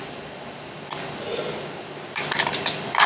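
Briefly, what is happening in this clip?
Computer mouse and keyboard clicks.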